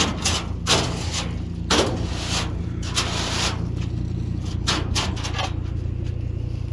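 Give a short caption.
Steady drone of the CAT backhoe loader's diesel engine idling, under repeated irregular scrapes and knocks of a metal rake and pitchfork dragged across the steel floor of a dump trailer as wet leaves are pushed out.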